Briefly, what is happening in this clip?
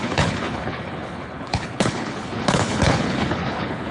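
Aerial firework shells bursting over and over, sharp bangs that come singly and in quick clusters, with a rolling rumble after them.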